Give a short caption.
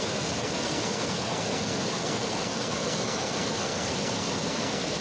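Shallow mountain river rushing steadily over rocks in white-water rapids.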